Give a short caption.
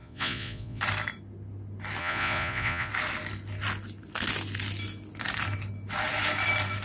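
Dry, crisp biscuits snapped and crushed by hand into a ceramic bowl: an irregular run of sharp cracks and crunches, with broken pieces clinking on the bowl.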